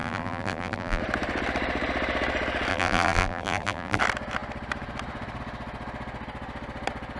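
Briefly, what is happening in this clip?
Kawasaki KLR650's single-cylinder four-stroke engine running steadily as the motorcycle rides.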